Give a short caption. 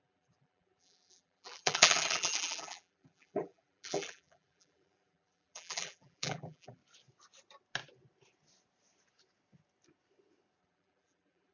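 Plastic cutting plates and thin metal dies of a die-cutting machine being handled and set down.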